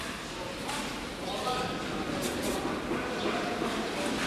Кировоградская ул., влад, Москва, Россия - Buying vegetables at a farmers market
Buying vegetables at a farmers' market near the Prazhskaya metro station, Moscow. Other customers and sellers can also be heard as well as carts carrying goods.
Центральный федеральный округ, Россия, March 2020